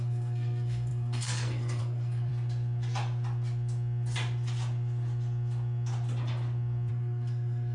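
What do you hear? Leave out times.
Steady loud hum of two 150 kVA electrical transformers, one deep tone with a stack of overtones above it. Scattered clicks and knocks of a ground wire and tools being handled inside a switchgear panel sound over it.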